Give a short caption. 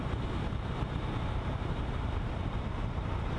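Husqvarna motorcycle under way at road speed: its engine running steadily beneath heavy wind noise on the bike-mounted microphone.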